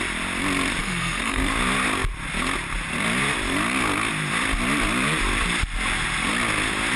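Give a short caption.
Dirt bike engine revving up and down over and over as the throttle is worked along a rough trail. A few sharp knocks stand out early on the ride.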